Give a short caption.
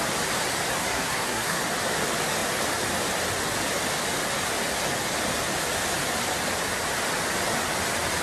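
Steady rushing whitewater of the Eisbach's standing river wave, as fast river water pours over the step and breaks.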